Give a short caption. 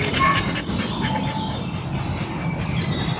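A dog panting as it rolls on its back in the grass, the grass rustling under it in quick, dense scrapes.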